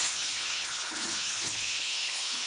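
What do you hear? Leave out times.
Potato pieces and ground spinach paste frying in oil in a metal kadai, with a steady sizzling hiss. A steel spatula stirs and scrapes through them in repeated strokes.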